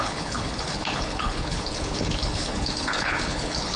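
Chopped onions and carrots frying in oil in a steel kadai, a steady sizzle with a few short clicks of a spatula against the pan.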